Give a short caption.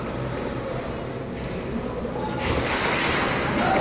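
Ice hockey game in a large rink: a steady hall rumble, with sharp thuds and clacks of pucks and sticks against the boards, and distant shouts from players and spectators.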